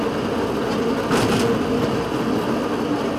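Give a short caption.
Engine of the rail motor vehicle WCRG 335 running steadily as it travels along the track, with occasional sharp clicks.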